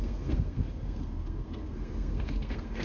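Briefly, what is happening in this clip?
Jeep Wrangler engine running at low revs as it backs off a rock obstacle, with a few short knocks from the tyres and suspension over the rocks.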